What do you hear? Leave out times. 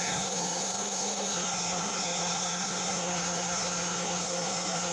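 Air compressor for a paint spray gun running steadily, giving a constant motor hum with a continuous air hiss.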